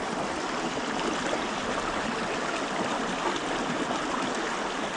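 A small creek's water running steadily.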